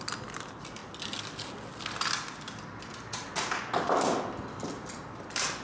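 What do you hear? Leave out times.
Flower stems and leaves rustling and crackling as a bouquet is handled and arranged, with several sharp clicks scattered through it.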